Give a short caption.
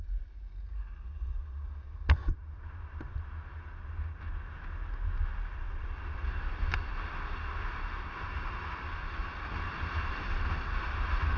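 Wind buffeting the microphone over the steady rolling noise of inline skate wheels on rough asphalt during a fast downhill run.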